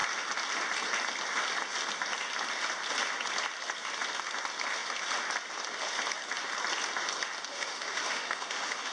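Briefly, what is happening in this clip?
Audience applauding steadily, many hands clapping at once with no letup.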